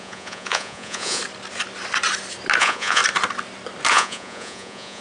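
Clear plastic blister packaging crackling and clicking as it is handled and a phone case is pulled out of its tray: a string of irregular crinkles and snaps, dying away in the last second.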